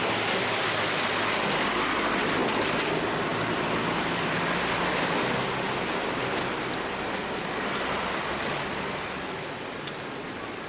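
Street traffic: a vehicle passes close, loudest in the first few seconds, then fades into a steady hum of traffic with engines running.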